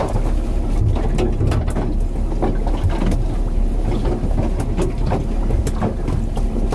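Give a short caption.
Steady wind and water noise around a small open aluminium boat on choppy water, with scattered knocks and clicks throughout.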